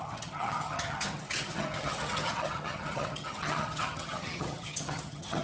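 A dog panting, with a few sharp clicks and knocks in between, the loudest a little over halfway through.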